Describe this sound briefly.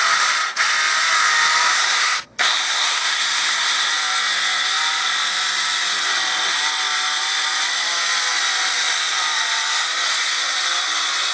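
Cordless circular saw running and cutting through an oak board, its motor whine wavering in pitch as the blade is loaded.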